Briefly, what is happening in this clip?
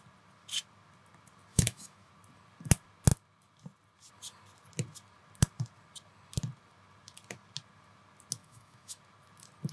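Small plastic building bricks being handled and pressed together by hand.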